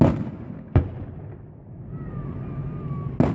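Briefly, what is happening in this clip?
Aerial fireworks display: about a dozen sharp bangs of bursting shells at irregular intervals, some in quick pairs, over a steady background of noise.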